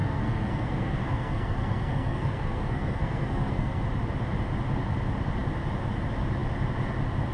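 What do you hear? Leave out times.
A vehicle engine idling: a steady low rumble that stays even throughout.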